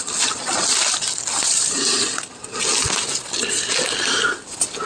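Footsteps crunching through dry leaf litter and bamboo undergrowth, with leaves and stems rustling as they are pushed aside. There are two sharp snaps, one at the very start and a louder one about two and a half seconds in.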